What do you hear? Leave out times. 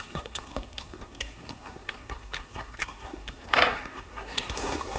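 Several people eating close to the microphone: chewing and crunching.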